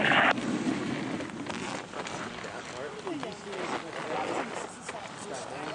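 A loud spoken call ends about half a second in, followed by faint, scattered voices talking in the background over steady outdoor noise.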